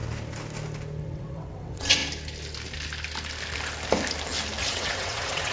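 Crackers (kerupuk) going into hot oil in a wok and frying: a sudden burst of sizzling starts about one and a half seconds in and carries on steadily until it cuts off abruptly near the end. Before it there is only a low steady hum.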